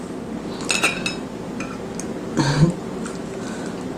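A few light metallic clinks and ticks of a knife and fork being picked up and set against a plate, the sharpest about a second in.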